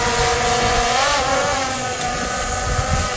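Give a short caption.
Steady buzzing hum of a small motor.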